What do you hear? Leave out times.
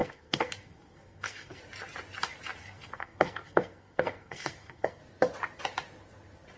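Metal spoon clicking and scraping against the sides of a plastic mixing bowl while flour is stirred into a batter.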